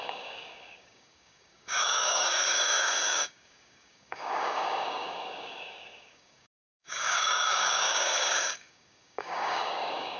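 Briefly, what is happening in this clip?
Slow, heavy human breathing: a loud, hissing in-breath that starts and stops sharply.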